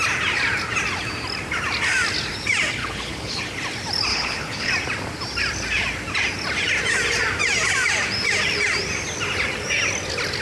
Soundscapes > Urban
Jackdaws, swifts, sparows pigeons and other birds at the evening in Rostrenen. Birds are flying aroud in a large place. Some cars and other anthropic sounds.